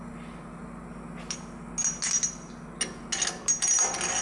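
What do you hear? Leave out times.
Steel tool parts clinking and clanking against each other as a hydraulic cylinder and threaded rod are fitted to a hub-removal puller frame.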